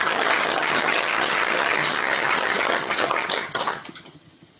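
Audience applauding, dying away about four seconds in.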